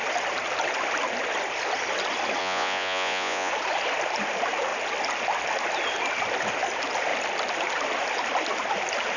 *Recording technique: ORTF
*The Soundscape: Individual bird voice in right channel, occasional car hums above, textures, tones and forms in riverflow.
The Ilm is a 128.7 kilometers (80.0 mi) long river in Thuringia, Germany. It is a left tributary of the Saale, into which it flows in Großheringen near Bad Kösen.
Towns along the Ilm are Ilmenau, Stadtilm, Kranichfeld, Bad Berka, Weimar, Apolda and Bad Sulza.
In the valley of Ilm river runs the federal motorway 87 from Ilmenau to Leipzig and two railways: the Thuringian Railway between Großheringen and Weimar and the Weimar–Kranichfeld railway. Part of the Nuremberg–Erfurt high-speed railway also runs through the upper part of the valley near Ilmenau.
*Recording and monitoring gear: Zoom F4 Field Recorder, RODE M5 MP, AKG K 240 MkII, Beyerdynamic DT 1990 PRO.